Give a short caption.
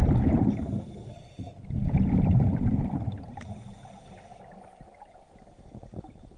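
Scuba divers' exhaled air bubbling out of the regulator underwater.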